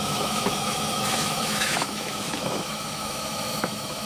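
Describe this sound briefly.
Kerosene pressure lamp burning with a steady hiss that grows gradually louder.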